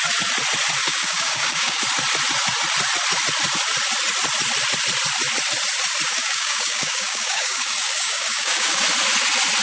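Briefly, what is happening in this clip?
Horizontal band sawmill cutting through a large green ironwood log: a steady hiss of the band blade in the wood, with the saw's motors running.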